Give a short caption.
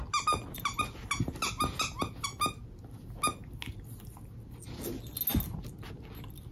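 A dog chewing a fabric plush squeaky toy.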